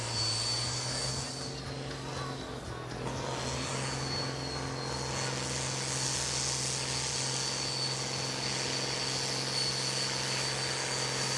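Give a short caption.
Farm tractor's diesel engine running loud and steady at high revs, labouring to drag the pulling sled down the track.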